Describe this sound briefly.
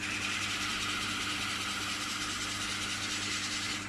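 A wood lathe turning a piece of dar wood while a tool scrapes the spinning surface. The rasping is lifted off a few times, and a steady motor hum runs underneath.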